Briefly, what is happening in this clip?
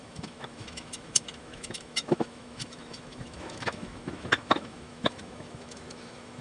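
Steel bicycle spokes clicking and clinking against each other and the rim as a wheel is laced by hand: scattered sharp clicks.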